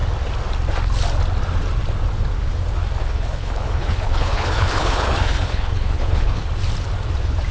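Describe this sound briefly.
Wind rumbling on the microphone over water washing against a small boat's hull.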